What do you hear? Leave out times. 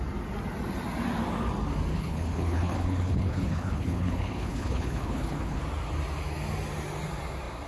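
Road traffic on a busy main road: several cars pass close by one after another, each swelling and fading over a steady low rumble of engines and tyres.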